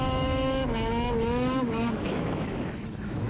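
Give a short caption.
Ski-Doo Summit 850 E-TEC Turbo R snowmobile's turbocharged two-stroke engine running hard under a rider. Its pitch rises and falls with the throttle.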